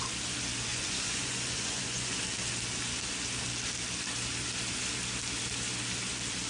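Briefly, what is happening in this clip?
Red-cap boletus mushrooms sizzling steadily as they fry in olive oil in a stainless steel pan, over a low steady hum. There are a couple of faint clicks.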